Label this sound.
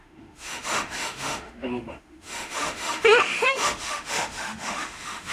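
hand saw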